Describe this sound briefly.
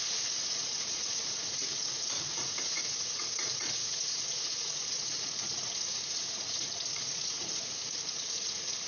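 Eggplant and bitter gourd slices frying in hot oil in a metal kadai: a steady sizzle.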